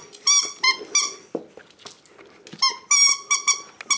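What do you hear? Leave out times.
Rubber squeaky toy squeaking over and over in quick runs of short, high-pitched squeaks as a puppy chews and tugs on it.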